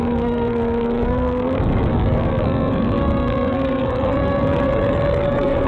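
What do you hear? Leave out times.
Racing quadcopter's brushless motors and propellers whining in flight over a loud, rough hiss.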